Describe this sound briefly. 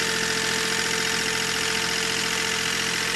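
Goldoni 236 articulated compact tractor's engine running steadily.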